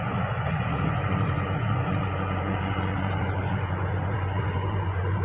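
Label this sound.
excavator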